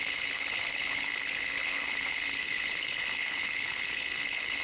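Film projector running: a steady, rapid mechanical clatter with a faint steady tone underneath.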